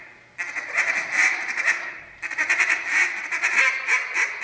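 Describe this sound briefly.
Hand-held duck call blown in a live-duck calling routine, imitating a mallard hen.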